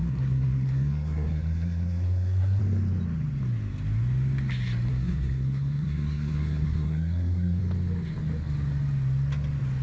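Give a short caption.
Off-road 4x4's engine revving up and down over and over as it crawls over rock, its pitch rising and falling with each push of the throttle.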